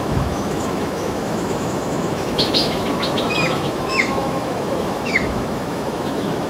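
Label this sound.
animal call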